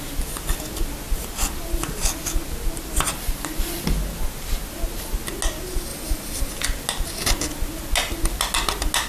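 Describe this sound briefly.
Metal tool scraping and crushing pressed eyeshadow in a plastic palette: a run of small crisp scratches, crunches and clicks.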